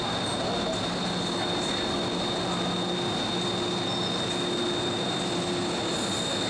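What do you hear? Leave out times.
MTR M-Train electric multiple unit pulling into a station platform and slowing to a stop, with a steady high-pitched squeal over a lower hum and running rumble.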